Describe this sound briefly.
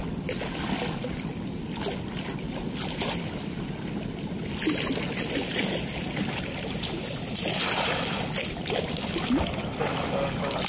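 River water running steadily.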